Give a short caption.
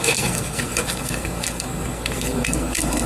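Light, irregular clicks and taps of hard plastic model-kit (Gunpla) parts being handled and fitted together.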